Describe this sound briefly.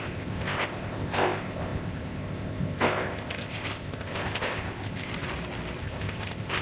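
Large bags of chips crinkling and rustling in several short bursts as they are grabbed off a stacked display and loaded into a shopping cart, over a steady low rumble.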